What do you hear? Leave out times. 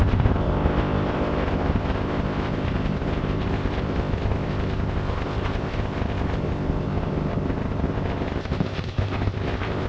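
Steady wind rush on the microphone of a motorcycle-mounted camera at road speed, with the motorcycle's engine and tyre noise underneath.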